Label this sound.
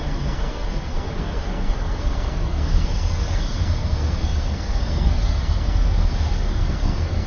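traffic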